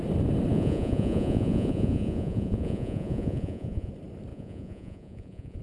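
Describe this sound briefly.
Wind rushing over a helmet-mounted camera's microphone, mixed with the rumble and rattle of a downhill mountain bike's tyres on a dry dirt trail at speed.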